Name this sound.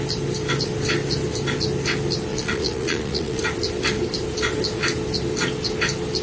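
aroma diffuser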